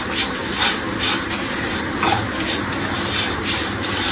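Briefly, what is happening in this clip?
Spatula stirring and scraping semolina as it roasts in a kadai.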